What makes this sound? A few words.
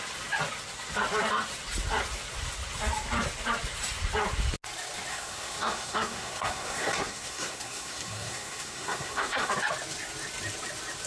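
waterfowl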